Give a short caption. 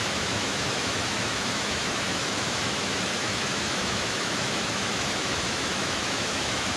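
Wide, low waterfall spilling in several strands over a long rock ledge into a pool, a steady, even rush of falling water with the flow somewhat low.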